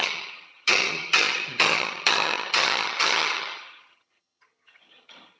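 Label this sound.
knocking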